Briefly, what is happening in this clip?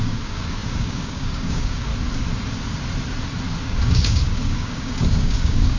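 Cabin noise inside a Solaris city bus driving on a rain-soaked road: a steady low rumble from the drive and tyres on the wet surface.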